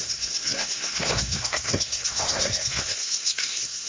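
Irrigation sprinkler spraying water over plants: a steady hiss that pulses rapidly and evenly, about ten times a second.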